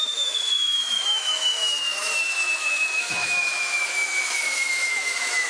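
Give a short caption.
Fireworks on a castillo burning with a steady hissing rush, and one long whistle that falls slowly and evenly in pitch from high to lower.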